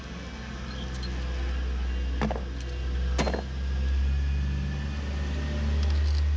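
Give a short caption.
A steady low rumble.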